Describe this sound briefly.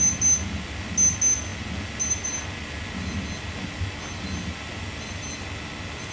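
A grandfather clock ticking.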